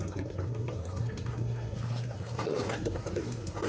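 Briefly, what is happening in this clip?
Sewage water sloshing and splashing in a manhole as a worker moves and works in it, with a few louder splashes, over a steady low hum.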